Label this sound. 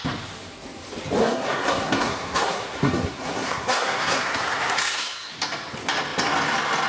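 paper sheets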